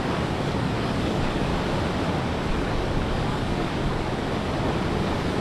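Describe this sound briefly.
Floodwater rushing out of a river mouth through a breached sand bar into the surf: a steady, churning rush of fast-flowing water.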